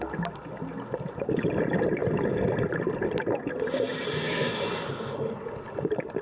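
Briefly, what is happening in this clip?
Scuba regulator breathing underwater.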